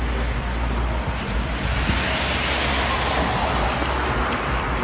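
Street traffic noise with a steady low rumble; a vehicle passing swells the noise in the middle.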